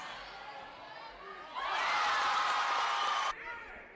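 Basketball gym crowd: a murmur of voices, then about two seconds in a loud cheer that cuts off suddenly about a second and a half later.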